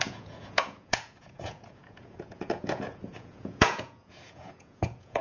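Sharp plastic clicks and cracks as the snap-fitted plastic case of an Iomega external hard drive is pried at with a small tool. The clips strain and snap, loudest about half a second in and about three and a half seconds in, with a few smaller clicks near the end.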